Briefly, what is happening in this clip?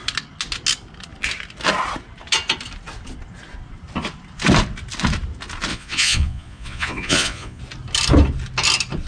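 Hand ratchet wrench clicking as a brake caliper bolt is backed off.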